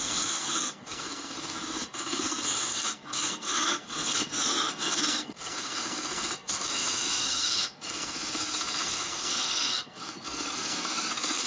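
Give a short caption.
A tool working spinning wood on a lathe.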